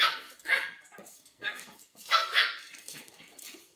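Pug puppy barking in short, sharp barks, about five in two quick bursts.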